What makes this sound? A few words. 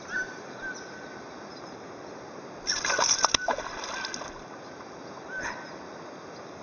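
fish splash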